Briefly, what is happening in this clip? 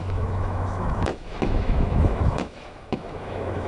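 Epic Fireworks Steam Roller, a 98-shot single-ignition firework cake, firing a barrage.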